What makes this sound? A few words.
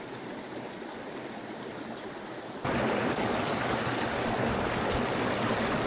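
stream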